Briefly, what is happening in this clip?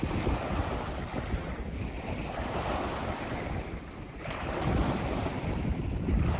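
Sea waves washing onto the shore.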